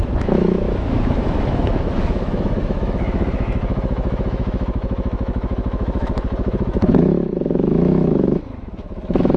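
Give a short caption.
Big-bore KTM 690's single-cylinder engine under way on a trail ride, its note rising and falling with the throttle and dropping off briefly a few times.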